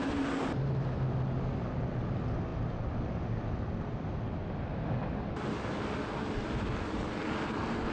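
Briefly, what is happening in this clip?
Strong wind buffeting the microphone of a camera on a moving mountain bike.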